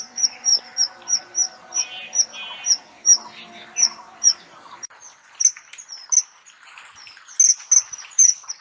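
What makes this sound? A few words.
kingfisher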